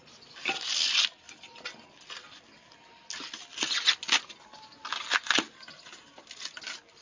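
Steel ladle stirring and scraping mutton in masala in an aluminium pressure cooker, in three rough bursts with sharp clanks against the pot's side.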